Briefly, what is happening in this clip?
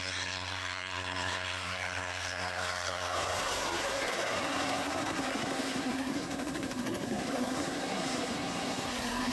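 Crop-dusting helicopter (a Bell 206-type) flying low passes, its rotor chop and turbine whine steady and loud.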